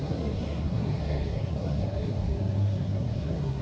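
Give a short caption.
A steady low rumble, even throughout, with nothing sudden standing out.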